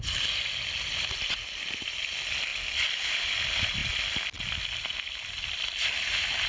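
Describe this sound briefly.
Whole fish frying in a pan over a campfire.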